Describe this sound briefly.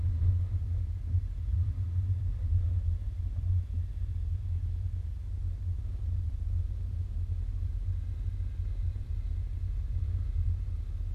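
Off-road vehicle engine running low and slow as a steady low rumble while crawling over slickrock.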